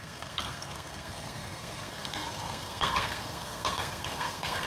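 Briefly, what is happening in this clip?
Bacon and onion frying in a stainless steel pan, a steady sizzle, while a metal spoon scrapes and clicks as sour cream is spooned from a ceramic bowl into the pan.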